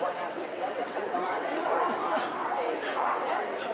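A dog barking over the chatter of many people talking in an indoor arena.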